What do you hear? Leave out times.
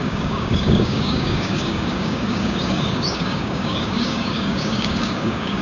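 Small birds chirping in short, scattered calls over a steady low background hum.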